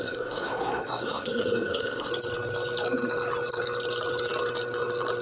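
Water poured from an electric kettle into an aluminium cooking pot of beef pieces, a faint steady splashing and dribbling into the broth.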